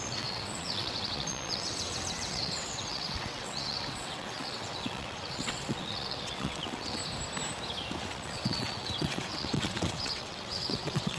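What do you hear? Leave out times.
A cantering horse's hoofbeats on arena sand, heard as soft thuds.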